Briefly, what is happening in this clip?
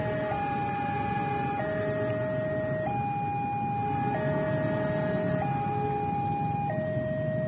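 Railway level-crossing warning alarm from the crossing's loudspeaker.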